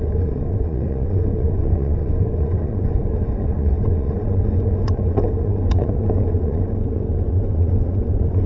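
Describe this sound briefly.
Steady low rumble of wind on a bike-mounted action camera's microphone, mixed with tyres rolling on a paved path while cycling.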